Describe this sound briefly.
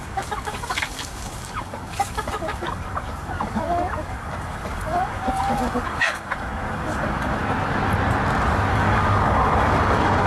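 Backyard laying hens clucking in scattered short calls as they forage.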